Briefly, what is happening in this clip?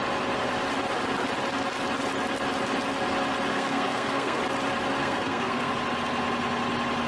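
Vehicle-driven hydraulic log splitter running steadily with a constant mechanical whine while a log is pushed through its multi-way splitting wedge, with a few brief clicks and cracks of wood.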